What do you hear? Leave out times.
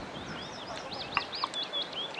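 Small birds singing in short rapid trills over a faint steady outdoor background, with a few sharp clicks and knocks.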